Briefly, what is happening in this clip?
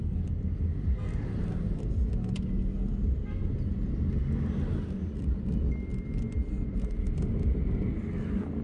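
Road and engine rumble inside a moving car.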